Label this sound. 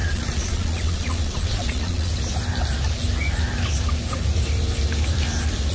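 bird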